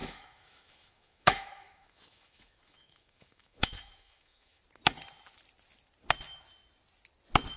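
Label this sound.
axe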